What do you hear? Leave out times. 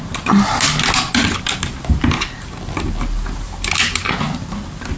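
Irregular light clicks and taps of fingers, fingernails and craft wire against the plastic pegs and pegboard of a Happy Jig wire-bending jig as wire is worked around the pegs, with a few brief scraping rustles.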